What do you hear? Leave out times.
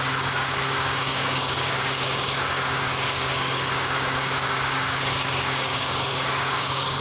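MX2 aerobatic aircraft's piston engine and propeller running steadily at a nearly constant pitch, heard from inside the cockpit during display flying.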